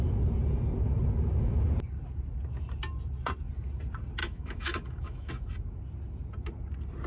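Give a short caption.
Steady low rumble of an E7-series Shinkansen running at high speed, heard inside the passenger cabin.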